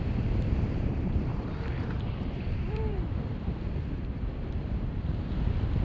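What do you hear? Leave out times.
Paramotor in flight: heavy wind rushing over the microphone, with the backpack engine and propeller running steadily underneath.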